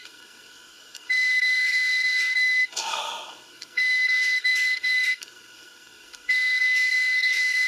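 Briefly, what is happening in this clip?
Opened-up failed Seagate 1 TB hard drive beeping.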